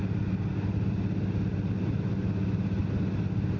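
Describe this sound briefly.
De Havilland Canada DHC-2 Beaver seaplane's engine and propeller droning loud and steady in cruise, heard from inside the cabin.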